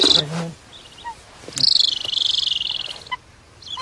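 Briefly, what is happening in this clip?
A trapped golden eagle calling repeatedly while being handled: several drawn-out, high-pitched calls mixed with shorter, clipped yelps.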